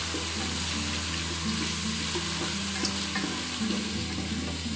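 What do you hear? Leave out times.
Ginger-garlic paste, shallots and green chillies sizzling steadily in hot oil in an aluminium pot while a wooden spatula stirs them.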